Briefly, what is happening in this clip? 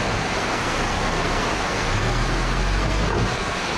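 A Mitsubishi Pajero Sport's common-rail diesel engine drones steadily at low pitch under an even rushing noise.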